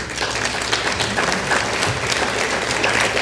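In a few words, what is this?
applause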